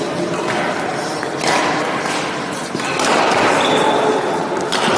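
A few sharp knocks ringing in a large sports hall, the loudest about three seconds in, with a short squeak of a sneaker sole on the court floor just after it.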